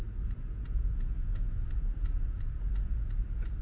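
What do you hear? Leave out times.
A car's left turn signal ticking steadily inside the cabin of a Toyota Prius.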